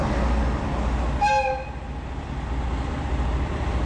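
JR DE10 1207 diesel-hydraulic locomotive sounding one short blast on its horn, signalling departure, about one and a half seconds in. The steady low rumble of its running diesel engine lies under it.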